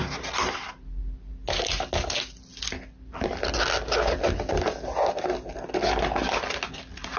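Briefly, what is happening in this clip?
Microphone packaging being opened by hand: irregular rustling, tearing and crinkling of paper and plastic, with a couple of sharper knocks as the box and its contents are handled.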